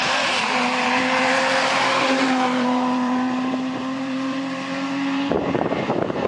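BMW E30 rally car passing at speed on a wet stage, its engine holding a steady high note, with a hiss of spray from the tyres in standing water. Near the end the engine note stops abruptly and a dense crackling noise takes over.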